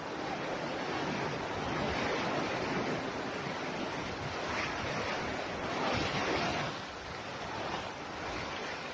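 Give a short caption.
Storm wind and heavy rain in a steady rushing roar.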